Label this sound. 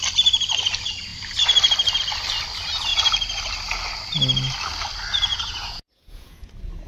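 bird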